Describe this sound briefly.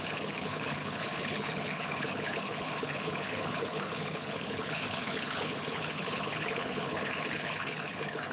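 Veal liver frying in hot fat in a pan: a steady, loud sizzle with a few sharp pops.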